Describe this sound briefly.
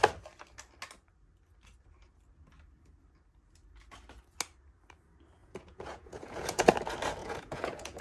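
Thin clear plastic blister packaging crinkling and crackling, with sharp clicks, as small plastic toy pieces are pried out of it by hand. The crackling comes in irregular bursts with quieter pauses between.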